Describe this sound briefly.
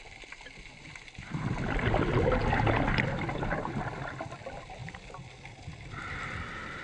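Scuba diver breathing through a regulator underwater: a short hissing inhale.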